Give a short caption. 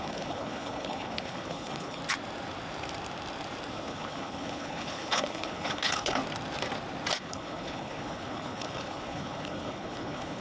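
Wood campfire crackling, with scattered sharp pops over a steady hiss.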